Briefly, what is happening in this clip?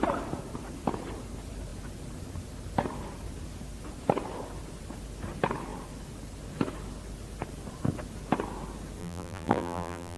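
Tennis ball struck back and forth with racquets in a long grass-court rally.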